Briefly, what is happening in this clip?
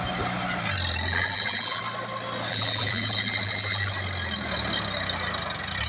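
Small Komatsu crawler bulldozer's diesel engine running under load while it pushes soil.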